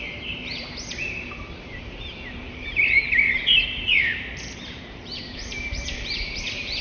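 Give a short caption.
Many birds chirping and singing at once.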